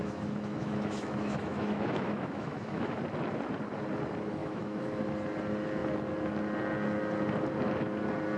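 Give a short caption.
A large cruise ship's propulsion machinery humming as it manoeuvres off its berth.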